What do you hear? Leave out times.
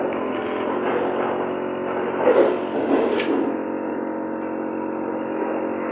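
Arc welding machine humming steadily under a rough hiss.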